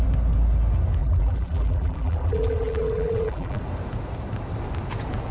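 Telephone ringback tone heard down the line, two steady one-second beeps about three seconds apart, over the low rumble of a subway train running.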